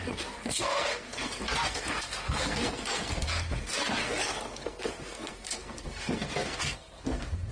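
Bible pages being turned, with irregular rustling and shuffling noises.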